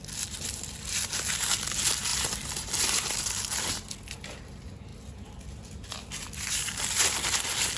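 Plastic toy packaging crinkling and tearing as it is unwrapped by hand, in two busy spells with a quieter pause between.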